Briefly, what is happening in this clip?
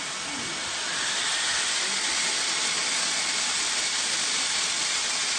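Steam locomotive standing with steam blowing off at its front.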